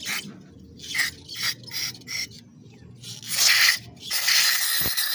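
Aerosol parts cleaner hissing out of its spray straw onto an oil-caked idle air control valve: a few short squirts, then two longer, louder blasts in the second half. A faint knock comes near the end.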